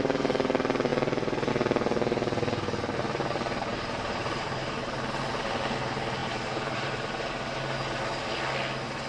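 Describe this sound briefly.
Helicopter flying low overhead, its rotor chop and engine filling the air, the pitch slowly shifting as it passes.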